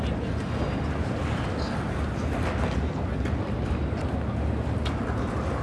Thames riverside - Skaters and passers-by. In front of, and below the Royal National Theatre.
[Hi-MD-recorder Sony MZ-NH900, Beyerdynamic MCE 82]
14 February 2013, 18:33